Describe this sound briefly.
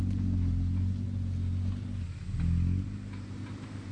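Toyota 80 series LandCruiser driving: a steady low engine drone.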